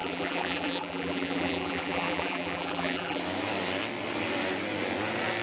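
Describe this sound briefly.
Modified underbone motorcycles racing on a dirt track: several engines running hard at once, their wavering pitches overlapping in a continuous loud drone.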